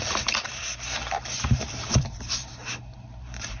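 Cardboard tarot deck box handled and set down on an open workbook: a few light taps and knocks, the sharpest about half a second in, then two duller thumps around two seconds in.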